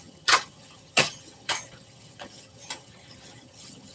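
Hands slapping against the torso as the arms swing across the body in a loosening exercise: a run of short sharp pats about every half second, the later ones fainter.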